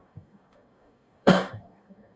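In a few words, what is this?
cough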